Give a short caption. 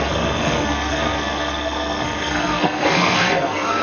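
Tornos 13bi Swiss-type CNC lathe running with a steady mechanical hum.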